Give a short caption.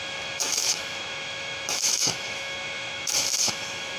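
Stick (arc) welding on thin 1x1 galvanized steel tube, the arc crackling and hissing in stop-start bursts: three longer bursts early on.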